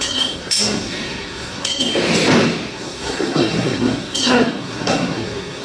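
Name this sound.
metal parts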